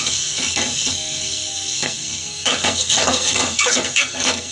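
Metal spatula scraping and knocking against an aluminium pot while chopped onion, peas and tomato sizzle in hot oil, being stir-fried with masala. The scrapes and knocks come fastest in the second half.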